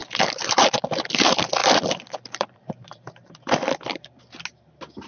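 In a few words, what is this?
card pack wrapper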